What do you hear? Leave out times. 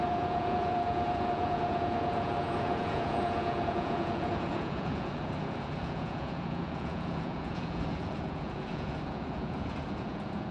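Inside a moving Scania L94UB Wright Solar single-deck bus.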